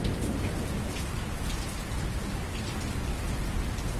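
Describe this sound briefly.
Steady rain of a thunderstorm, a continuous hiss with many small drop ticks.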